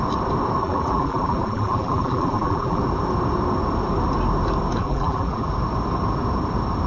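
Steady low background noise with a faint high steady tone. A few faint, short crunching clicks come from a red fox eating dry food from a bowl.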